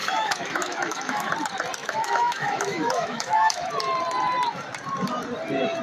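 Crowd chatter at a football game: many overlapping voices in the stands and on the sideline, none of them close, with a few brief raised calls.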